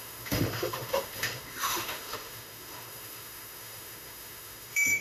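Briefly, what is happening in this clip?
Dishes and cutlery being washed by hand at a kitchen sink.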